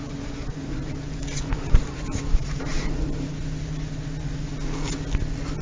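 Water brush pen rubbing over the paper in a few short, faint scratchy strokes, blending dry Inktense pencil colour, over a low steady hum.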